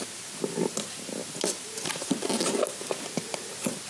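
Scissors snipping and scraping at packing tape on a cardboard shipping box, with hands handling the box: a scatter of small, irregular clicks and scratches.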